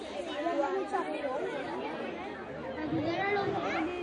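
A crowd of children's voices chattering and calling out at once, many talking over each other.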